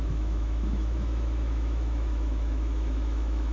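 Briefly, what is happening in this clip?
Caterpillar tracked excavator's diesel engine running steadily while it works, with a few short sharp knocks from the rock work.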